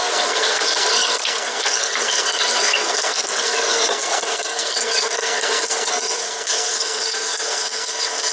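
Construction-site work noise: scattered sharp knocks and clatter over a steady high squeal, with a steady hum coming in about three and a half seconds in.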